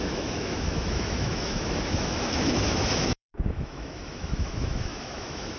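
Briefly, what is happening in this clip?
Sea surf washing against a rock jetty, with wind rumbling on the microphone.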